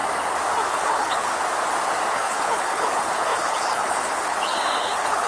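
Steady, faint outdoor background noise, an even hiss, with a few faint high chirps, the clearest about four and a half seconds in.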